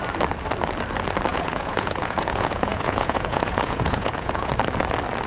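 Steady rain: a dense, even run of small drop hits over a continuous hiss.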